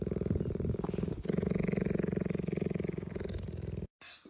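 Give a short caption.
A cheetah purring steadily in a fast pulse.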